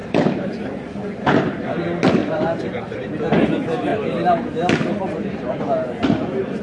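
A padel rally: about six sharp pops of the ball being struck by rackets and bouncing, at irregular intervals, with voices talking in the background.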